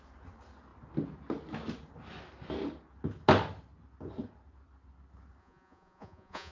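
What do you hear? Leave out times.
Indesit IDC8T3 condenser tumble dryer running with a steady low hum, with irregular thuds and knocks.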